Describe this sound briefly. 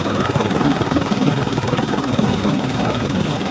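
Military helicopter in flight, heard from inside the open-door cabin: steady turbine and rotor noise with a thin high whine.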